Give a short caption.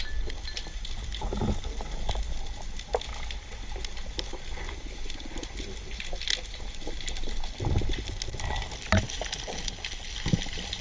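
Underwater ambience over a rocky reef: a steady low rumble of water with scattered sharp clicks and crackles.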